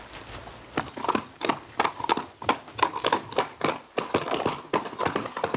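A horse walking, its hooves clip-clopping several times a second, starting about half a second in.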